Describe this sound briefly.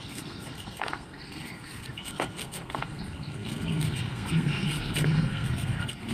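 A kitchen knife cutting the kernels off an ear of sweet corn onto a plastic plate: faint scraping strokes with scattered crisp clicks.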